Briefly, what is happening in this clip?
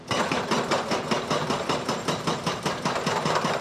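Hydraulic breaker on a Volvo EC380DL excavator hammering rock in rapid blows. It starts with two short bursts.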